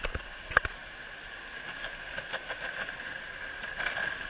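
Skateboard wheels rolling over asphalt with a steady whir, and a few sharp clicks in the first second.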